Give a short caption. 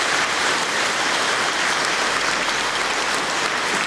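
Congregation applauding.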